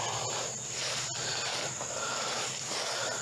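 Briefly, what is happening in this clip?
Steady high-pitched insect chorus, with a few soft rustles mixed in.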